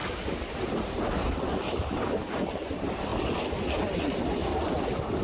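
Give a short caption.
Strong wind buffeting the microphone over the rushing and splashing of high waves around a boat in rough sea.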